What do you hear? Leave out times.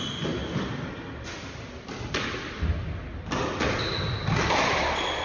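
Squash rally.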